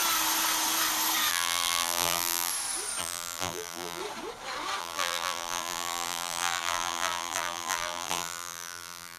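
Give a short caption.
Corded electric drill running at full speed with its bit in a hole in a wooden block, being wiggled around to widen the hole.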